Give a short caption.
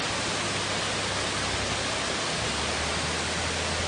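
Small waterfall pouring over a broad rock ledge: a steady, unbroken rush of whitewater.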